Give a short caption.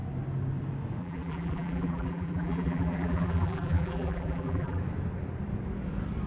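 Street traffic.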